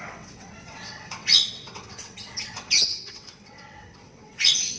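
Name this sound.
lovebird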